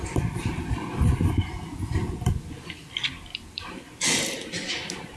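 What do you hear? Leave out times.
A gooseneck pulpit microphone being handled and adjusted: scattered soft clicks and low thumps.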